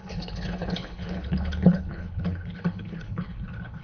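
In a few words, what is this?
pouring water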